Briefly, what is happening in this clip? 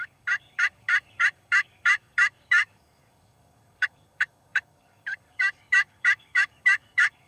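Turkey yelping: a few scattered notes and a quick cluster.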